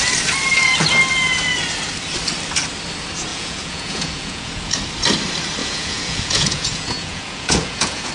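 Wet concrete tipped out of a steel wheelbarrow and spread with a shovel over rebar: a slosh at the start, a short squeak about half a second in, then a few sharp metal knocks, the loudest about seven and a half seconds in. A steady low machine hum runs underneath.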